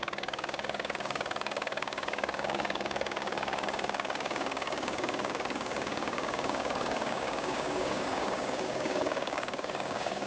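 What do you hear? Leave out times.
Turbine helicopter with a steady high turbine whine over heavy rotor noise, heard from outside as it hovers low and settles onto glacier ice, rotor still turning.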